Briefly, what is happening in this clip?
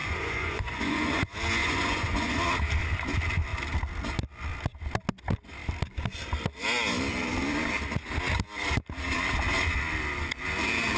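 Dirt bike engine running under riding load, heard through a GoPro on the bike's handlebars; its sound keeps rising and falling and drops out sharply several times.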